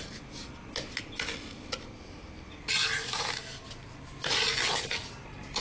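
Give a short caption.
Slotted metal spoon stirring semolina roasting in ghee in an aluminium pot: a few light clinks of the spoon against the pot.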